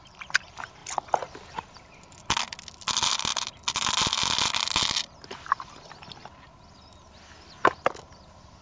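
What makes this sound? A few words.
beads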